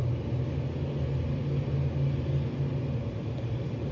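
Steady low rumble of vehicle engines running, with no sudden changes.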